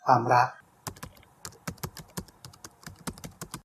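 A quick, irregular run of light, sharp clicks and taps, several a second, starting about a second in and stopping just before the end.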